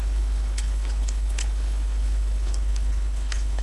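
Scattered clicks from a computer keyboard and mouse, irregular and a few each second, over a steady low hum.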